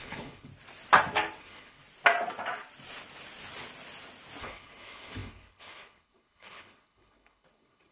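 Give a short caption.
Handling noise.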